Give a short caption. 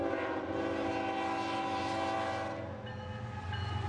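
Canadian National freight train.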